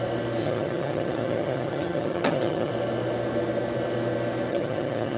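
Steady low hum of room noise, with two faint clicks about two and a half seconds apart.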